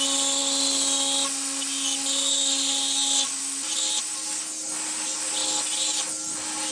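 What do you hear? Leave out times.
CNC router spindle running with a steady whine while a small cutter machines a row of round holes into a part clamped over the edge of the bed.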